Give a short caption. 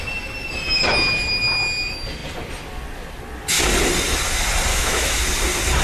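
An 811 series electric train standing with its air system at work. Faint high whining tones and a click come first.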